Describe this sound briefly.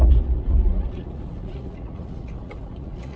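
Low, uneven rumble of a car driving slowly on a city street.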